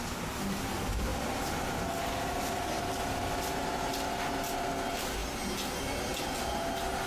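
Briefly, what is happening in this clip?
Steady machine hum with a held tone that fades and returns, likely from a motor-driven grater running.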